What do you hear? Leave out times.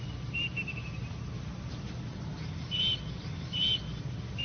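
Plaintive cuckoo (kedasih) singing.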